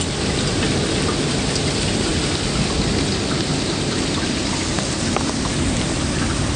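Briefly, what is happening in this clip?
Heavy rain falling steadily in a thunderstorm.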